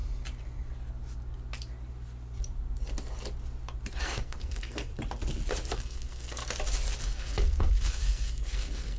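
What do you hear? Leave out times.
Cardboard trading-card boxes being handled on a tabletop: sliding, rubbing and knocking against the table and each other, with scattered clicks and rustles and a few louder knocks. A steady low hum runs underneath.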